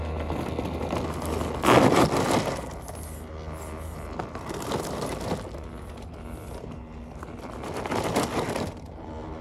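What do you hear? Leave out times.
RC crawler truck driving off-road: a steady electric motor and gearbox whine under crunching and scraping of tyres over rough ground.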